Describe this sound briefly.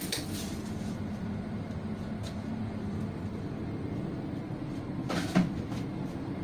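Restaurant kitchen background.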